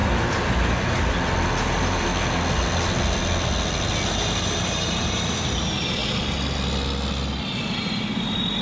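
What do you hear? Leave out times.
John Deere 9520 four-wheel-drive tractor's diesel engine running as the tractor drives.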